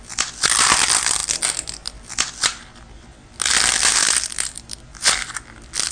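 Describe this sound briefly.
Dried, painted clay skin cracking and tearing in repeated crackly bursts as hands squeeze and pull it apart, with the soft clay underneath squished between the fingers.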